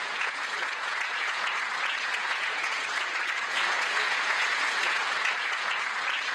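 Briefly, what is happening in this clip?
Audience applauding steadily, a dense even clapping from a large crowd.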